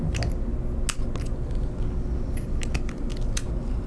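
Scattered light clicks and handling of a magnetic quick-release adapter being snapped onto a silicone-coated neck mount and twisted off.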